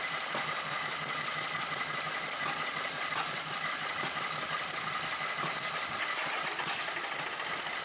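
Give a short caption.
Aultman-Taylor 30-60 tractor engine running steadily at an even speed.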